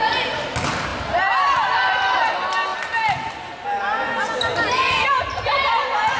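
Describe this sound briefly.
Girls' voices shouting and calling during volleyball play in an echoing sports hall, with the sharp knocks of the ball being struck.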